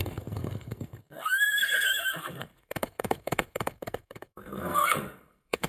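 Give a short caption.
Horses whinnying several times, with hoofbeats clopping in between.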